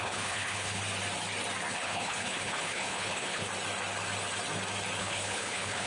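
A sweet cucumber-and-jaggery rice-flour vada deep-frying in hot oil in a kadhai: the oil bubbles and sizzles in a steady hiss around the dough, over a low steady hum.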